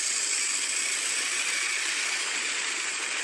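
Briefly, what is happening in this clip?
Battery-powered Trackmaster Gordon toy engine running on plastic track with a long train of coaches: a steady motor whir and wheel rattle.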